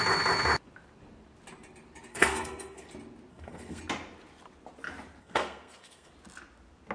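A loud steady mechanical noise with a thin high whine cuts off abruptly about half a second in. Then come scattered knocks and clunks from the metal drum and wire basket of a honey extractor being handled, the loudest about two seconds in.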